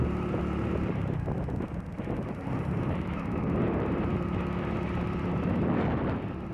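Hero Passion Pro motorcycle heard from the rider's seat while cruising: its single-cylinder engine runs at a steady note under heavy wind rumble on the microphone. The rush of wind swells about four and a half to five and a half seconds in.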